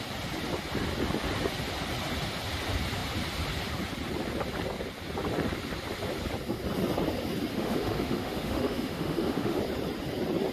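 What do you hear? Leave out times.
Sandstone Falls on the New River: white water pouring steadily over wide rock ledges and through rapids.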